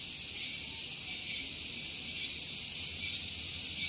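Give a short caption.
Cicadas (tonggeret) calling shrilly from the trees: a dense high-pitched buzz that swells and fades in quick regular pulses.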